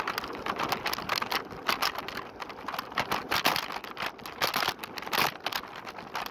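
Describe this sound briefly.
Lime rental electric scooter rattling and clattering while riding, a dense irregular run of clicks and knocks. A faint steady tone runs underneath.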